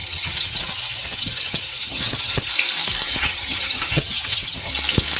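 Chopped onions dropped into hot mustard oil and shahi cumin seeds in an iron kadai, sizzling loudly at once and then frying steadily, with a few knocks of a spatula against the pan as they are stirred.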